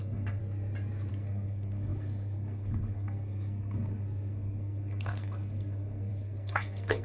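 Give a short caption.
Bathwater splashing and sloshing around feet in canvas Converse sneakers as they move in a bathtub, in scattered short splashes.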